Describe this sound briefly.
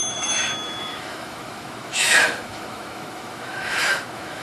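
Hard breathing of a woman straining through dumbbell chest presses.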